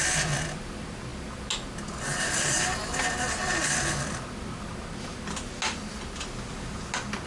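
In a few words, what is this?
stepper motor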